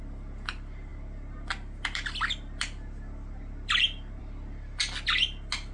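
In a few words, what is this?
budgerigar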